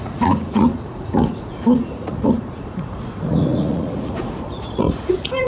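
Pig grunting in short, regular grunts about two a second, then a softer low sound and a few more grunts near the end.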